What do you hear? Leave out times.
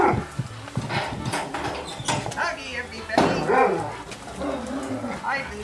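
Several dogs barking in short bursts.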